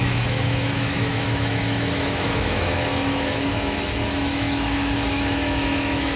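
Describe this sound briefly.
A steady mechanical hum, like a running motor or engine.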